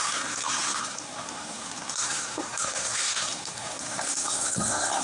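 Pop Rocks popping candy crackling faintly in the mouth: a scatter of small, irregular pops and ticks.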